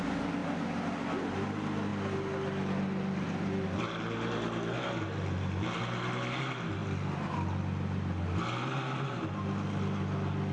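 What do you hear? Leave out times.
Ferrari F12berlinetta's V12 engine, in Novitec N-Largo form, idling steadily.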